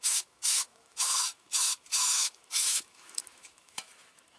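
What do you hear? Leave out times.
Rust being scraped and scrubbed off a brake caliper bracket and guide pin by hand, metal rasping on metal in quick back-and-forth strokes.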